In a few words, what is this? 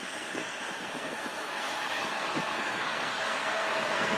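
farm machinery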